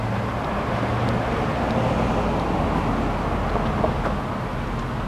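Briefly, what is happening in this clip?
A road vehicle passing by.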